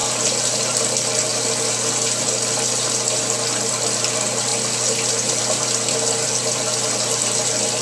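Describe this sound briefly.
Top-loading washing machine running, a steady low motor hum under the sound of water moving in the tub.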